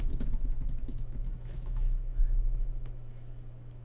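Typing on a computer keyboard: a quick run of keystrokes over the first couple of seconds, then a single louder thump about two and a half seconds in, over a steady low hum.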